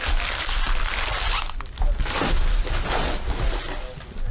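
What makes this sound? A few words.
card pack wrapper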